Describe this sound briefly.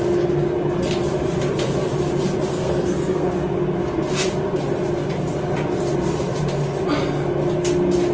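Steady low mechanical hum with one held tone.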